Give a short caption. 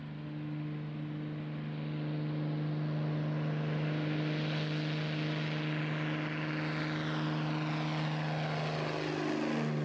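Single-engine Cessna's piston engine and propeller running steadily on the ground.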